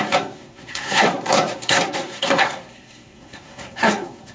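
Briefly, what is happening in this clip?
Stainless steel parts of a commercial coffee maker clanking and rattling as they are handled, in a long run of separate knocks and clatters.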